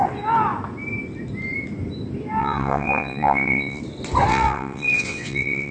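Hunting beagles baying in the distance on a wild boar's trail, bursts of short rising-and-falling barks repeated through, with small birds chirping in thin high notes. A brief rustle comes about four and a half seconds in.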